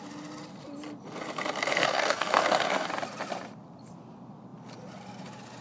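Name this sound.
RC truck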